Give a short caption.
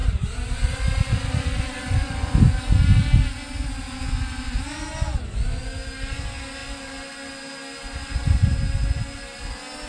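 RG 106 quadcopter drone's motors and propellers whining steadily in flight.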